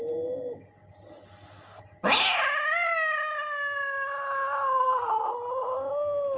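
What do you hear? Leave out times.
Orange-and-white domestic cat yowling.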